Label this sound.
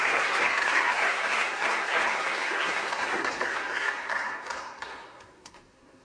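applause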